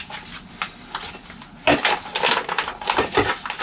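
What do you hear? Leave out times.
Thin clear plastic packaging bags crinkling and crackling as they are handled and unwrapped from model-glider wing panels, in irregular rustles with sharp clicks now and then.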